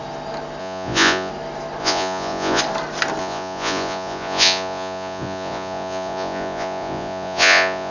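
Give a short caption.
A 70/35 mm cinema film projector running.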